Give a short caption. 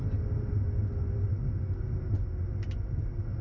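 Bombardier Challenger 350 jet heard from inside the cockpit: a steady low rumble with a tone that slowly falls in pitch, a faint high steady whine, and a few sharp clicks.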